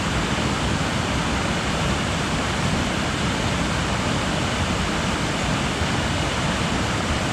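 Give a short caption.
Waterfall running full after heavy rain: a loud, steady rush of falling water that does not let up.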